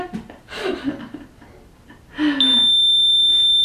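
A REM-pod ghost-hunting device sounding its alarm: a single steady high-pitched tone that comes on about two and a half seconds in, after some faint murmuring voices. The investigators take its going off as an answer to their question.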